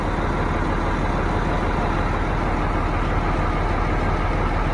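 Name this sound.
truck engine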